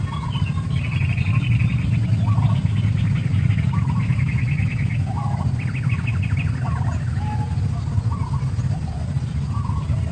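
Birds chirping outdoors: short calls about once a second, with three bursts of rapid buzzy trills, over a steady low rumble.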